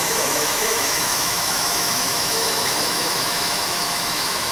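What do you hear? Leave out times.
Steady even hiss of background noise.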